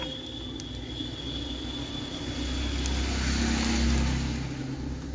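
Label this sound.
rumble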